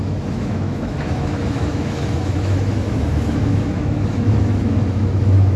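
Steady low rumble with a hum, getting slightly louder in the second half.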